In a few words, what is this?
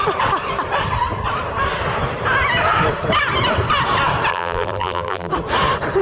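laughter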